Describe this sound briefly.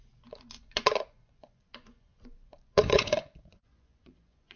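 Hand socket ratchet on an extension clicking in quick runs while loosening the banjo bolt on a motorcycle's rear brake master cylinder, with a few sharp metal knocks of tools against the frame.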